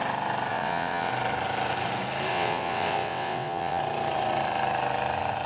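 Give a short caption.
Demolition derby car engines revving hard, the pitch climbing and falling.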